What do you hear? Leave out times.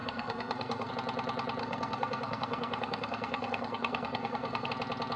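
Modified toy washing machine running, its small motor turning the drum with a rapid, even pulsing rattle that grows gradually louder.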